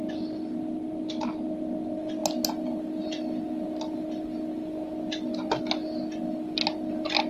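Computer mouse clicking: irregular sharp clicks, some in quick pairs, over a steady low hum.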